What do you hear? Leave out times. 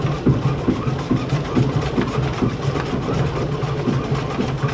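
Pianola (player piano) running with no notes sounding, its air motor and spool mechanism whirring with a fast, even clatter as the paper roll winds.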